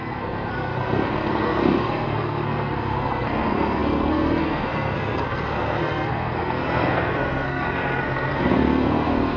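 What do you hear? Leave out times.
Engine running steadily.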